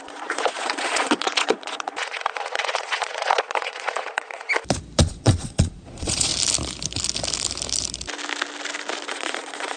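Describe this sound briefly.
Plastic packaging handled up close: scissors cut through a bubble mailer, and a clear plastic bag crinkles and tears, with many sharp clicks and crackles.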